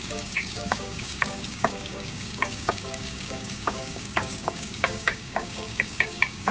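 Chopped onion and garlic sizzling in hot oil in a nonstick frying pan, with a wooden spatula scraping and knocking against the pan as it stirs them. The short spatula strokes come faster in the second half.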